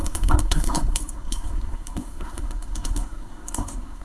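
Computer keyboard typing: a quick run of keystrokes over the first second and a half or so, then a few scattered key presses.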